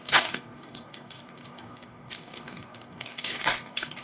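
Trading-card pack wrapper crinkling and cards sliding against one another as a pack is handled and opened, in short crisp swishes. The loudest swishes come just after the start and shortly before the end, with a quieter stretch in between.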